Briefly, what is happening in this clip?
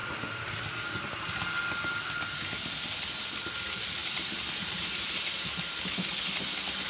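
H0-scale model train running along the layout track.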